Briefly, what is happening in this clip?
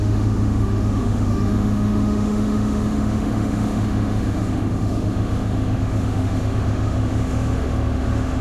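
Heavy diesel engines of a Case 845B motor grader and a single-drum road roller working gravel.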